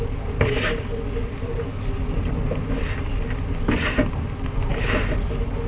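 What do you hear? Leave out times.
Metal spoon stirring a crumbly mix of glutinous rice flour and grated coconut in a bowl: irregular scrapes and light taps of the spoon against the bowl, over a steady low hum.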